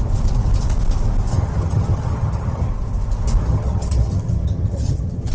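In-cabin sound of a Mitsubishi Lancer Evolution VII rally car driven hard on gravel: the turbocharged four-cylinder engine runs under a loud, steady road rumble. Loose stones crackle and rattle against the underside throughout.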